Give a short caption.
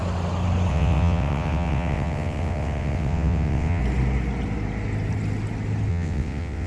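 Steady low drone of a distant motorboat engine running out on the water, over a haze of wind noise.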